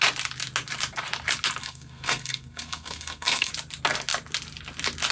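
Plastic bag crinkling as packing tape is pulled off it, in quick, irregular crackles with a few louder rips.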